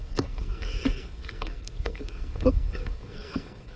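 Low rumble of wind on the microphone, with a few faint clicks and knocks of handling.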